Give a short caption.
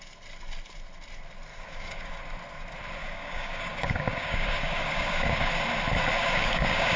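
Mountain bike rattling and rumbling over a rough dirt trail, with wind rushing across a helmet-mounted camera.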